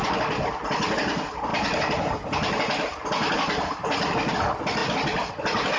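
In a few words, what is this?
passenger train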